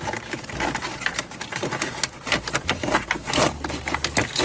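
Irregular plastic clicks, taps and rustling as wiring-harness cables and their connectors are handled, plugged in and pushed into place behind an opened dashboard.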